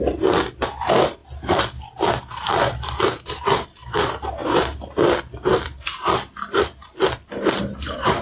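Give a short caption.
Close-miked biting and chewing of fluffy carbonated ice.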